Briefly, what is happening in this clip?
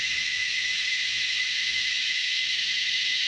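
Cicadas singing in a dense chorus: a loud, unbroken high buzzing hiss with one clear steady note running through it, swelling and easing slightly but never stopping.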